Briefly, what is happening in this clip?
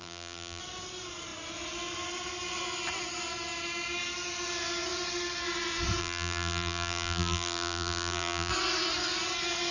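Hubsan Zino Mini SE drone hovering, its propellers giving a steady pitched hum that grows gradually louder as it drifts closer.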